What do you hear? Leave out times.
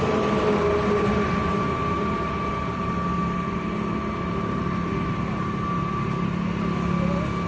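Steady hum of road traffic, vehicle engines and tyres, with a thin steady high whine underneath.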